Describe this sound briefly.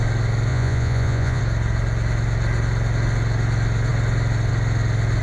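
Triumph Bonneville T120 parallel-twin motorcycle engine running steadily while the bike cruises along a road, heard from the rider's seat.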